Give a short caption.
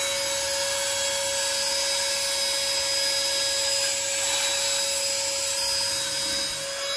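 Farasla cordless handheld car vacuum running steadily with a high whine, its crevice nozzle rubbing and scraping over a rubber floor mat and a seat.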